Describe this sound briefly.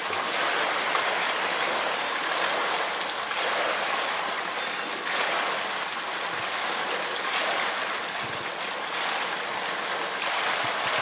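Steady rush of water in a polar bear's pool, swelling now and then as the bear swims and shoves a floating blue plastic tank through it.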